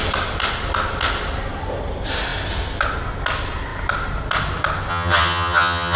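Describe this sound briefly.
Plastic push button of a wireless doorbell pressed repeatedly.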